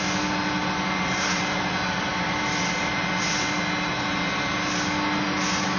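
Pasta extruder machine running: a steady motor hum and whine with fan noise, and a brief hiss that comes back about once a second.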